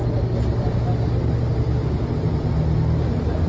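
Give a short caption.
Interior of a New Flyer Xcelsior XDE40 diesel-electric hybrid transit bus under way: a steady drivetrain hum and road noise, with a low drone that swells and fades as the bus changes speed, and occasional light rattles.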